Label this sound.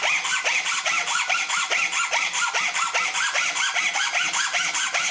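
hacksaw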